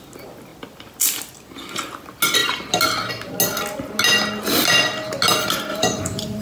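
Metal spoon and fork clinking and scraping on a plate. One sharp clink comes about a second in, then a rapid string of clinks and scrapes from about two and a half seconds on.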